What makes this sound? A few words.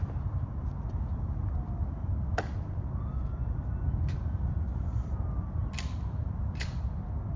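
heel clicks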